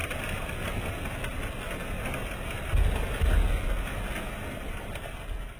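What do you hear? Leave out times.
Apple sizing and grading conveyor running with a steady mechanical hum and clatter.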